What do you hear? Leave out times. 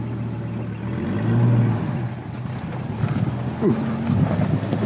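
1997 Jeep Wrangler TJ's inline-six engine running as the Jeep creeps over grass.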